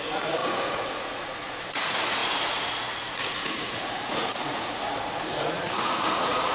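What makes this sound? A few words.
badminton racket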